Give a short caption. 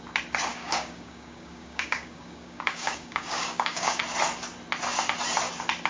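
Small remote-control spinning stunt car driving and tumbling on a laminate floor: its little electric motors whirring while its plastic body and wheels rattle and clatter against the floor.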